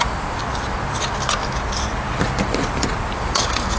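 Scattered light clicks and ticks of a thin piece of aluminum step flashing being handled and turned in the hands, over a steady low hum.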